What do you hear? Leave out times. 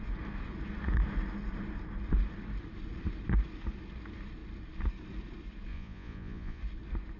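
Mountain bike rolling fast over a leaf-covered dirt singletrack.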